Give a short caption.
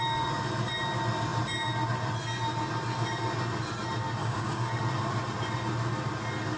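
Train running steadily.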